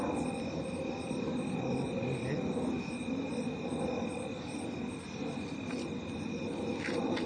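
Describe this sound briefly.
Crickets chirping at night.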